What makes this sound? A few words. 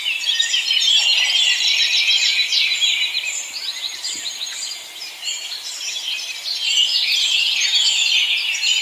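birds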